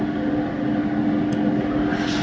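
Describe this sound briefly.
Steady low background hum with two steady pitches and a hiss over it, like a machine running in the room.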